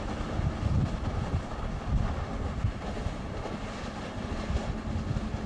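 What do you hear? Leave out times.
Wind buffeting the microphone in irregular gusts, over a steady rushing hiss.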